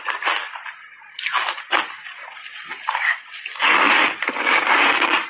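Ice coated in matcha powder being chewed close to a clip-on microphone: a run of sharp separate crunches, then denser, continuous crunching from about three and a half seconds in.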